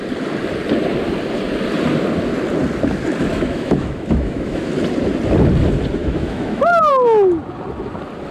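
Rushing whitewater of a creek rapid around a plastic sit-on-top kayak, with wind buffeting the microphone. About six and a half seconds in, a brief loud tone slides down in pitch.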